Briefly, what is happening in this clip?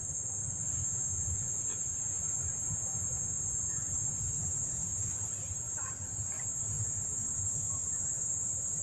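Forest insects keeping up a steady, high-pitched, unbroken shrill, faint, over a faint low rumble.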